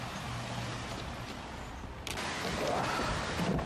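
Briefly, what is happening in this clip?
Handling sounds of a car door.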